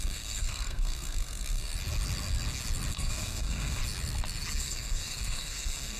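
Spinning reel being cranked to retrieve line against a hooked fish: a pulsing mechanical ratcheting over a low rumble, with two sharp clicks a little past the middle.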